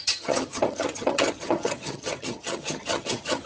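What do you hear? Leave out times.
Go-kart independent rear suspension being worked up and down.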